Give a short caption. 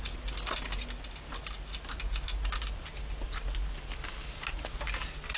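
Irregular small metallic clicks and taps of hand work as a gas strut is fitted to the aluminium base of a clamshell rooftop tent.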